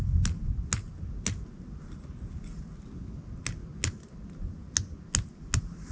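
Footsteps on a rocky mountain trail: sharp, irregular clicks and taps, about two half a second in clusters, over a low rumble of wind and handling on the microphone.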